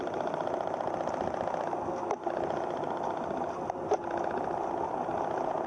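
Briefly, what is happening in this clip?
Steady mechanical hum running without a break, with three short sharp clicks.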